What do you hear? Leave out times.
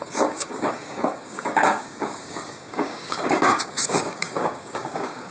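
A puppy and an older dog play-biting and mouthing each other: an irregular run of soft snaps, licks and scuffling, with a few sharper clicks.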